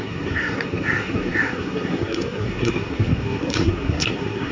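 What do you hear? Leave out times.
Crisp paneer dosa being torn by hand and bitten, with scattered crackling clicks. A bird caws in short runs of two or three calls several times over a steady low hum.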